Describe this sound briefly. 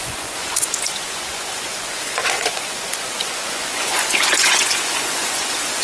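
Live river crabs being handled in a plastic bucket of water: several sharp clicks and knocks as the crabs are lifted out and set in a plastic bowl.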